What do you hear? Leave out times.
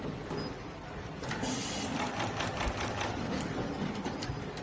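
Cable core stripping and crimping machine at work: rapid mechanical clicking and clacking.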